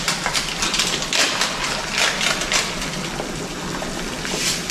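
A powdered juice sachet crinkled and torn open by hand, a run of sharp crackles over the first three seconds, over a pot of water at a rolling boil.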